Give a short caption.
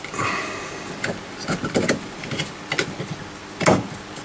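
Small plastic clicks and taps as a Nespresso Aeroccino milk frother's circuit board and plastic carrier are worked into its stainless steel base.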